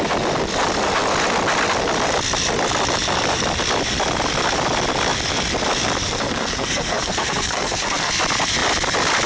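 Motorcycles running at speed on a road, heard as a loud, steady rush of engine and road noise with no clear pitch.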